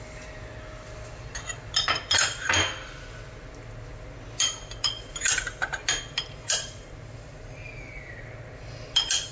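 Metal spoon clinking against a glass jar and a stainless steel bowl while scooping pickles out and spooning them onto the fish: sharp clinks in a few short clusters, the last a quick pair near the end.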